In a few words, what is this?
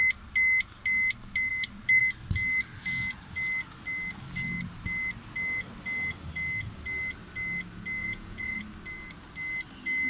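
car warning chime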